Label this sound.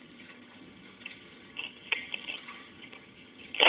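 handling noise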